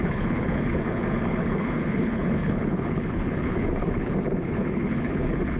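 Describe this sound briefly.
Motorcycle engine running steadily on a slow ride, with a constant low hum of engine and road noise and no sharp events.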